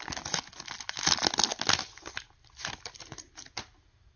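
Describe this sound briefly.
Foil wrapper of a Topps Chrome trading card pack being torn open and crinkled, in quick irregular rustling bursts.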